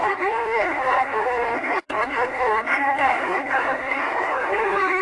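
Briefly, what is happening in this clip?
Galaxy CB radio receiving a crowded channel: garbled, unintelligible voices and warbling whistles over steady, thin-sounding static.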